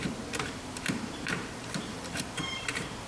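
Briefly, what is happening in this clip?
Metal hand tools being worked in a garage: irregular sharp metallic clicks and clanks over a low steady hum.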